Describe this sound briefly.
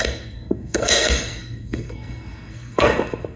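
Kitchen knife cutting raw, peeled butternut squash into cubes on a cutting board. About five cuts at uneven intervals, each a short stroke ending in a knock of the blade on the board.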